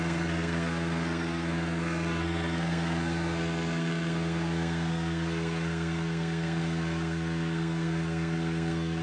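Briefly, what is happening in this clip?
Turbocharged Honda K24 four-cylinder engine in a Nissan Silvia S15 running on a chassis dyno.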